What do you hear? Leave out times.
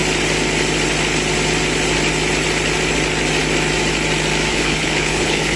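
Portable sawmill driven by a tractor, running steadily as the saw cuts through a thick log: a constant engine drone with the saw's cutting noise over it.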